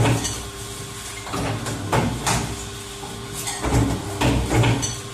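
Double-die paper plate machine at work, its dies pressing plates with a string of uneven clunks and clatters, over a faint steady motor hum.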